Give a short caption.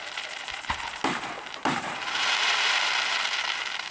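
Aerial fireworks shells bursting overhead: a string of sharp bangs, some coming in quick clusters of two or three, with longer stretches of hissing noise between them.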